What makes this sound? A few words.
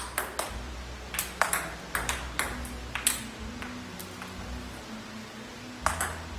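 table tennis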